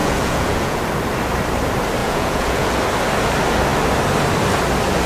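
Steady rushing noise of wind and choppy water, with a low rumble underneath.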